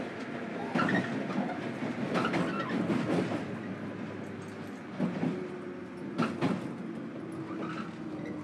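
Running sound inside a JR Kyushu 103 series 1500-subseries electric train motor car (KuMoHa 103-1512) between stations: a steady rumble of wheels on rail with several sharp clacks over rail joints, about one a second, and a steady motor tone that comes in about halfway.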